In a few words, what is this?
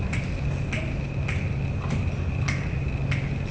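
finger snap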